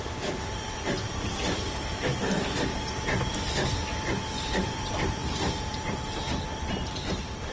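N-scale model steam train (Fleischmann BR 78 with passenger coaches) rolling past close by. Its wheels click over the rail joints about twice a second, with a faint steady whine, and regular hissing puffs come about once a second.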